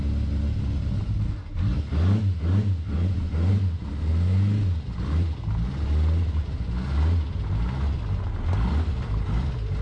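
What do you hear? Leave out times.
Reliant 750cc engine of a small open sports racer, revving hard and rising and falling in pitch as the car accelerates and slows.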